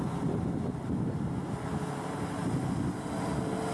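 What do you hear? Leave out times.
Passenger train running through the station, with steady running noise and a held tone.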